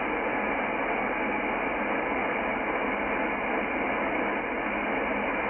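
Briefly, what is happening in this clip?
Shortwave band noise from a Yaesu FTdx10 transceiver being tuned in upper sideband: a steady, narrow hiss with no station heard.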